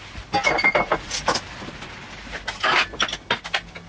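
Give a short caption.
Household objects being handled and set down on kitchen worktops: scattered knocks and clicks, with a few short scrubbing stretches of a cloth wiping surfaces.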